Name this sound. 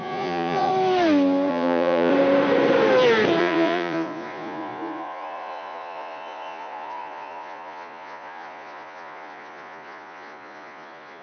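motorcycle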